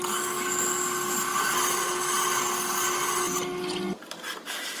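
An axe blade being ground against the turning stone of a slow-speed wet grinder: a steady rasping over the machine's hum. The grinding stops about four seconds in, when the axe is lifted off the stone.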